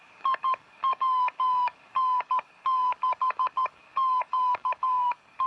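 Morse code keyed on a homebuilt one-tube amateur transmitter: a high beeping tone keyed in a steady string of short dots and longer dashes, each note sliding slightly down in pitch.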